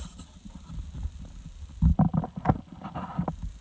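Low rumbling handling noise on the microphone, with a few knocks about two seconds in.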